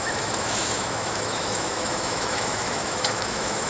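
Steady, high, fast-pulsing chirring of insects, with a soft sliding rustle from the fiberglass measuring tape being pulled hand over hand up out of the well casing and a faint tick a little past three seconds.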